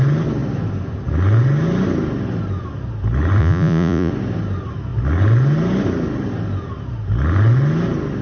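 Toyota Land Cruiser 76's turbocharged 1HZ 4.2-litre straight-six diesel, breathing through a 3-inch mufflered turbo-back exhaust, is free-revved five times about two seconds apart, each rev rising and then falling. A high turbo whistle falls away after each rev, and the sound fades out at the end.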